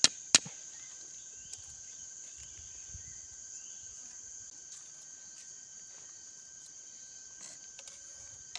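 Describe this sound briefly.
Machete blade striking and shaving thin bamboo strips.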